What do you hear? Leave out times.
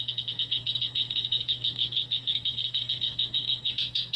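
Northern cricket frogs calling.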